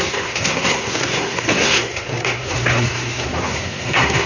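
Footsteps on a concrete floor and a few knocks of a phone being handled while carried, over a low steady hum.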